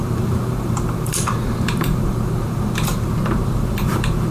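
Scattered clicks from a computer keyboard and mouse, in short groups about a second apart, over a steady low hum.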